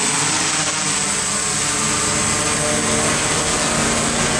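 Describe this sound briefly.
SKYJIB six-rotor camera drone with its electric motors and propellers running: a steady high-pitched whine over a rushing propeller hum.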